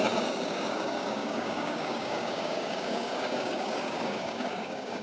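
A goitibera, a gravity-powered wooden cart, rolling fast down an asphalt road, its wheels making a steady rolling noise that slowly fades as the cart moves away.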